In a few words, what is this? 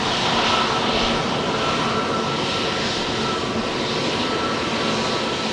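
jet engine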